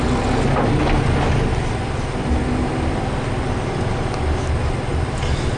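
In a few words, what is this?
lorry engine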